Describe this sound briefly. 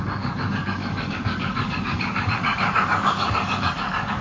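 Model train running through a layout tunnel.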